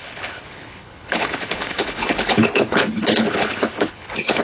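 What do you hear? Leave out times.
Clicks and knocks of metal parts and the face-mill cutter being handled on a milling machine.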